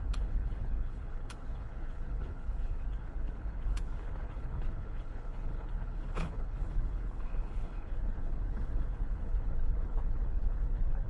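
Car driving, a steady low rumble of engine and road noise, with a few faint scattered clicks.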